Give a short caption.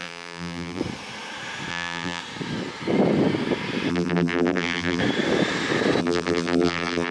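Aircraft engines growing steadily louder.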